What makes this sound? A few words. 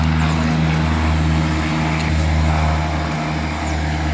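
airplane engine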